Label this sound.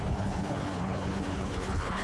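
race car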